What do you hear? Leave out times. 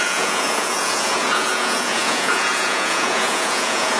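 Large heavy-duty lathe turning a big steel cylinder: steady, loud machining noise from the cutting and the machine, with a few faint knocks.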